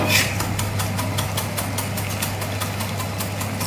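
Chef's knife mincing parsley on a cutting board: a quick, even run of light taps, about five a second, over a steady low hum.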